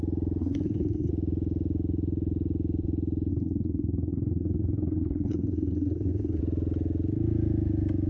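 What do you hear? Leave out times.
Yamaha Warrior 350 ATV's single-cylinder four-stroke engine running steadily.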